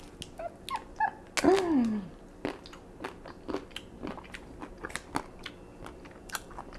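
Crunching bites and chewing of a chocolate-coated ice cream bar, the shell crackling, with crinkles from its plastic wrapper. A short, falling hum of the voice comes about one and a half seconds in.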